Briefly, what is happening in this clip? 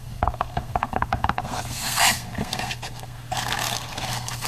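Cardboard box of long wooden matches being handled and slid open, with close-up rustling and many small clicks, thinning out later.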